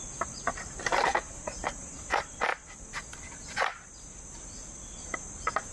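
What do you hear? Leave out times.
Steady high-pitched insect chorus of crickets, with irregular short taps, knocks and rustles scattered through it.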